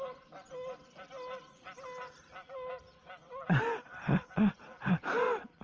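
A flock of geese honking: a chorus of many short calls, then from about three and a half seconds in, louder honks in quick succession.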